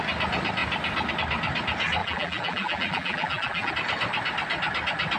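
Diesel engine of a parked Hino 700 tractor truck idling, with a steady, rapid clatter pulsing about eight times a second.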